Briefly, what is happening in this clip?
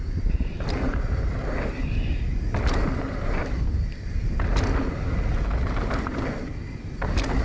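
Mountain bike ridden down a rough trail: wind rumbling steadily on the microphone, and the bike rattling and knocking again and again over bumps.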